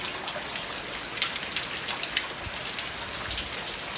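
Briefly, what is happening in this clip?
Steady rain falling into a garden pond and onto plants and stones, with many individual drops pattering on the water surface.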